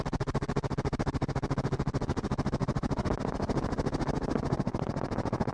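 Helicopter rotor chop in flight, a fast even beating of about a dozen beats a second, over heavy wind noise rushing past an open cabin door.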